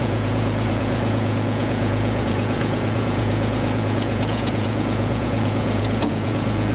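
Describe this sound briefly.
IH Farmall 460 tractor engine running steadily.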